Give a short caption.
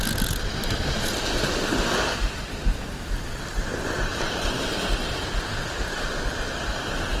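Conventional revolving-spool fishing reel being cranked steadily, winding in a hooked fish that is pulling on the line.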